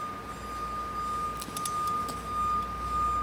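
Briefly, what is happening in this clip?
Electric VNA man-up truck's hydraulic lift motor and pump whining steadily as the operator cab is raised up the mast.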